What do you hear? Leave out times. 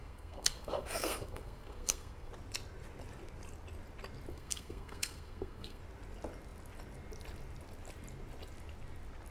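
A person chewing food and picking fried fish apart by hand: scattered small mouth and finger clicks.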